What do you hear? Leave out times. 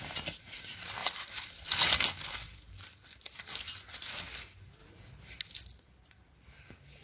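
A gloved hand rustling through grass and dry leaves while gripping and pulling a field mushroom out of hard ground.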